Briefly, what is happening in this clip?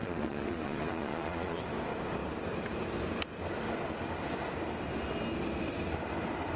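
New York City subway train running on the tracks below, heard up through a street grating.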